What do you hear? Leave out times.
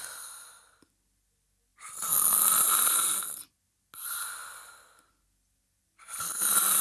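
A man snoring loudly in his sleep, mouth open.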